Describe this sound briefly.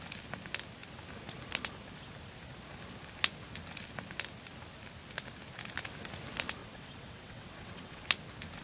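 Campfire crackling faintly, with sharp pops from the burning wood at irregular intervals.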